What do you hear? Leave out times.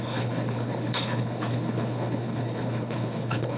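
Frozen grapes being chewed with the mouth closed, giving a few scattered crisp crunches, over a steady low hum.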